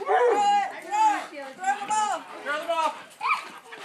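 A person's high-pitched voice making a string of short rising-and-falling vocal sounds, about two a second.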